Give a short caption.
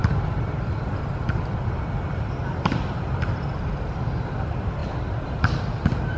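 Steady low rumble of city traffic heard from inside a park, with a handful of sharp, isolated taps or knocks at irregular intervals.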